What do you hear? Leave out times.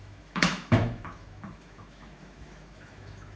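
Sharp wooden knocks from a cricket bat being swung in batting practice.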